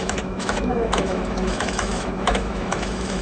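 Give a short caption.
Someone typing on a computer keyboard: irregular key clicks at an uneven pace, a few strokes sharper and louder than the rest.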